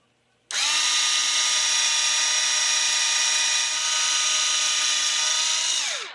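Small low-torque cordless screwdriver (Hitachi DB3DL2) running on high speed, drilling a 7/64-inch hole through a moulded plastic stud. It starts a little under a second in and runs as a steady whine, then winds down with falling pitch near the end.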